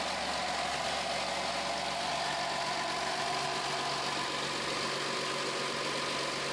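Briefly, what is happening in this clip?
A 2012 Jeep Liberty's 3.7-litre V6 idling steadily, heard up close in the open engine bay. It has fresh oil, a new oil filter and new spark plugs.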